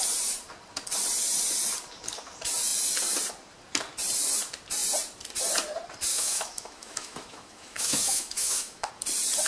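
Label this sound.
spray can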